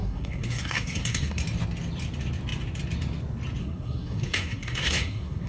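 Metal clicks and rattles from a black steel folding bike cargo trailer being tilted up and handled: a few scattered clicks about half a second in, then a short clattering cluster near the end.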